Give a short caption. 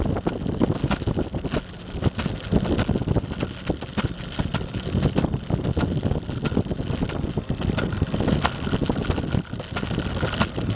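Eglide 42 Special electric skateboard rolling along pavement: a steady rumble from the wheels with dense, continuous rattling and clatter, picked up by a camera mounted on the board.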